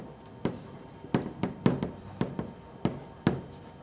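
Chalk writing on a blackboard: about a dozen short, uneven taps and scratches as the chalk strikes the board stroke by stroke.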